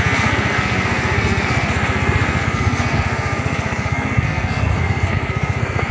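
Loaded dump truck's engine running as it pulls away slowly over dirt, a steady fast throb that grows a little fainter.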